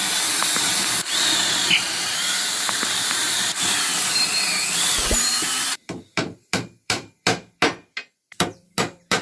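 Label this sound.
drill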